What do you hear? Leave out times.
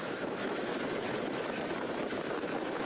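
Motorboat under way at speed, heard from on board: steady engine noise mixed with the rush of water and wind on the microphone.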